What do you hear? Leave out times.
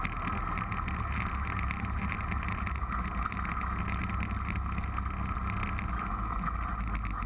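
Four-wheeler (ATV) engine running steadily as the machine is ridden along.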